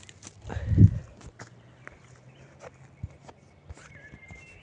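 Footsteps and rustling on a pine-needle forest floor, mixed with knocks from handling the phone, the loudest a dull thump about a second in.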